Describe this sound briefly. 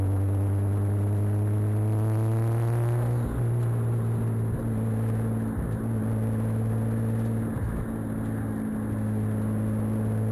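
Nissan Skyline R33 GTS-T's turbocharged straight-six pulling hard on track, very loud at the boot-mounted microphone.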